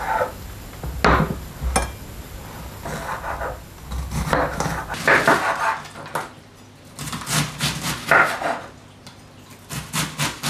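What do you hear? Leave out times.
Large kitchen knife chopping a fresh white cabbage on a wooden cutting board: bursts of quick chops, the blade crunching through the leaves and knocking the board, with short pauses between the bursts.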